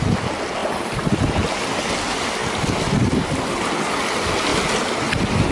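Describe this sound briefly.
Wind gusting on the microphone with irregular low rumbles, over the steady wash of sea waves.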